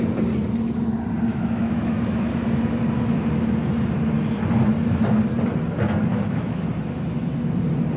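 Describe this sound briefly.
Diesel engine of a hydraulic excavator running steadily under load.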